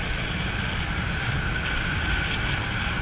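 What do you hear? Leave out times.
Wind rumbling on the microphone of a camera on a moving bicycle, over a steady hiss of street traffic.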